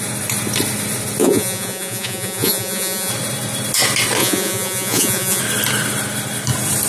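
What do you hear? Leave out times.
Scattered light clinks and knocks of metal pliers and a circuit board being handled and set down on a wooden workbench.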